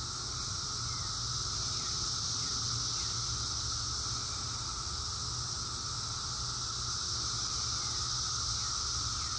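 Chorus of cicadas: a steady, unbroken high-pitched drone, with a weaker lower steady hum beneath it and a few faint short falling chirps.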